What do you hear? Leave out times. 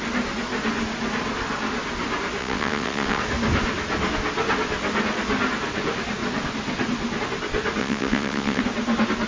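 BR Standard Class 9F steam locomotive working a passenger train, its exhaust chuffing steadily.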